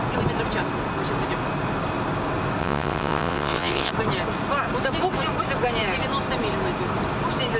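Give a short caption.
Steady road and engine noise heard inside a car's cabin cruising on a highway at about 70 mph, with a constant hum under it.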